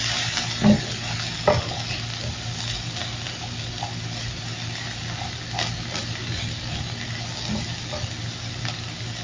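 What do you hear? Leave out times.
Chopped onions sizzling in hot vegetable oil in a nonstick wok while a silicone spatula stirs them, with a few light clicks of the spatula against the pan.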